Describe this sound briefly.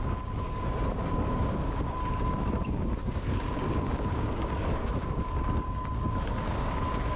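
Open-sided cart driving along a road: steady wind buffeting on the microphone over the rumble of the ride, with a thin, steady high whine throughout.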